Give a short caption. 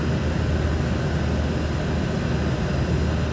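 Outdoor unit of a three-phase air conditioner running.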